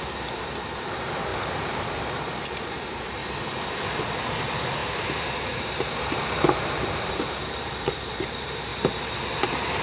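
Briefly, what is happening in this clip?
Steady hiss of rain, with scattered light clicks and taps of cooking utensils.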